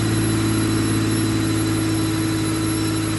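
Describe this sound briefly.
12-valve Cummins inline-six turbo diesel held at steady revs under load on a hub dyno, with a steady high turbocharger whistle over the engine's drone. This is a steady-state load hold, with boost and exhaust gas temperature climbing.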